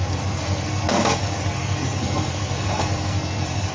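Metal clanking from a Toyota Passo steering rack being worked by hand in a bench vise: one sharp clank about a second in, then a few lighter knocks. A steady low hum runs underneath.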